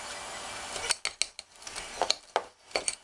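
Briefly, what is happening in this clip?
Metal knife and fork clinking and scraping against a ceramic plate while food is cut.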